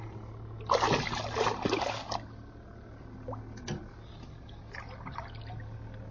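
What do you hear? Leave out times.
A hooked spotted seatrout thrashing and splashing at the water surface during the fight, in several separate bursts.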